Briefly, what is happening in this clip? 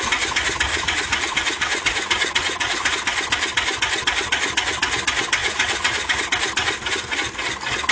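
COLO two-cylinder diesel stationary engine running steadily, with a fast, even mechanical clatter.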